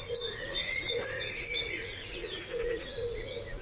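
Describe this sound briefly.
A bird chorus ambience: many birds chirping and calling at once, their calls overlapping throughout.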